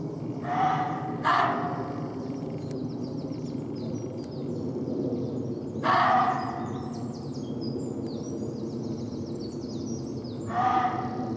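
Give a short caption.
Muntjac deer barking.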